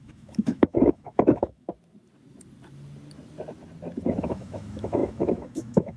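Hard plastic clicks, knocks and scraping as a screwdriver pries at the Honda Civic's fuel door actuator and a hand then wrenches on it in the filler recess. The actuator housing is starting to break but its tabs still hold it.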